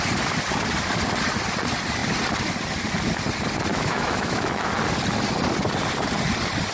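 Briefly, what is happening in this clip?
Surf washing up the beach and breaking against boulders at the waterline, with wind buffeting the microphone.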